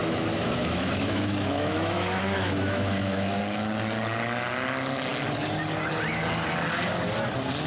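Several democross cars' engines running and revving at once, their pitch rising and falling as they accelerate and slow.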